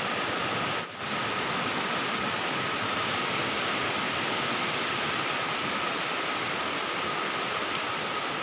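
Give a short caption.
Steady rush of a rocky river's flowing water.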